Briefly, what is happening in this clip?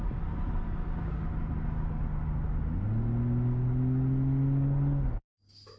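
Turbocharged 1JZ-GTE VVT-i straight-six of a Toyota JZX100, heard from inside the car.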